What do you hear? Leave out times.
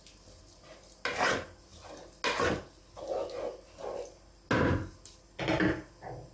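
Wooden spatula stirring rice and spinach in a pot of liquid: a series of separate scraping strokes and knocks against the pot.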